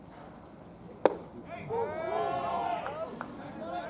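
A baseball pitch smacking into the catcher's mitt: one sharp pop a little over a second in. Several voices then call out over each other.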